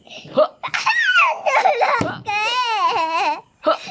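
A young boy laughing in high-pitched bursts, with a longer run of wavering laughter about two and a half seconds in.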